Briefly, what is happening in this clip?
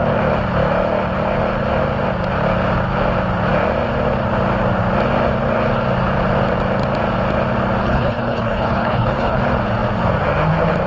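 Multirotor drone's motors and propellers running steadily with a loud buzz, the pitch wavering slightly as the craft holds and shifts position.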